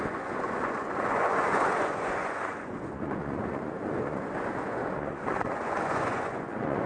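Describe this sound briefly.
Wind rushing over a helmet-mounted camera's microphone while skiing downhill, mixed with skis scraping over groomed packed snow.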